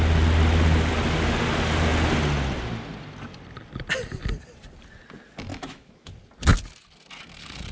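Box fan running with a steady hum and rush of air, then winding down and fading out about two and a half seconds in after being switched off. A few sharp knocks follow, the loudest near the end, as the fan is handled and lifted out of the window.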